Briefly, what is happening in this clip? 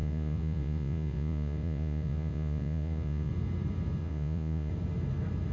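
Steady cabin noise inside an Embraer 195 airliner in flight after take-off: the constant rumble of its CF34 turbofan engines and the airflow, with faint steady tones above it.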